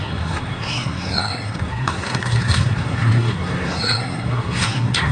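A sun bear gnawing and tearing at a coconut husk with its teeth, giving scattered irregular crunches and sharp clicks.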